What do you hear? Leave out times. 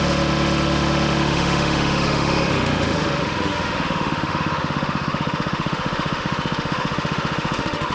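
DuroMax 7 hp single-cylinder gas engine on a bandsaw mill running.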